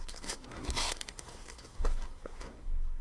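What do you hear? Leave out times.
Shiny foil trading-card pack crinkling and tearing as it is ripped open by hand.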